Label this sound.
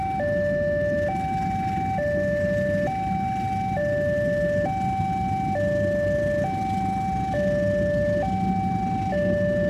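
level crossing alarm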